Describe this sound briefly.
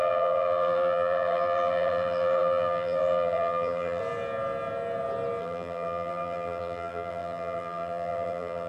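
Several outdoor warning sirens sounding together at full speed in a test, chiefly a Federal Signal Model 5 and a Federal Signal Thunderbolt.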